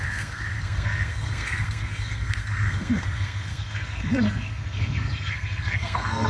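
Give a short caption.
Outdoor farmland ambience with birds calling.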